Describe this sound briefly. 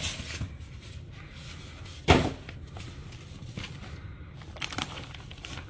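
A polystyrene foam shipping box being opened by hand: the lid is worked off.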